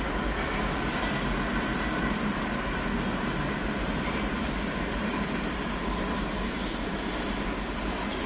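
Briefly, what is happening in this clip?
A CSX diesel freight train passing.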